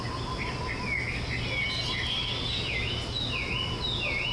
Bird calls, Early morning, Crowing sounds
Zoom H2n MS+XY